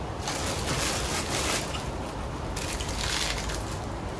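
Dry crackling and rustling from food or its packaging being handled, in two stretches: one of about two seconds, then a shorter one.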